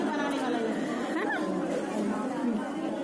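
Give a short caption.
Indistinct chatter of a group of girls talking at once, no single voice standing out, at a steady moderate level.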